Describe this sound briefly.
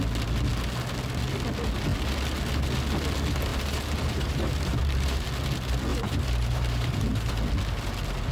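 Rain falling on a car's windscreen and roof, heard from inside the cabin, a steady patter over a low, continuous rumble.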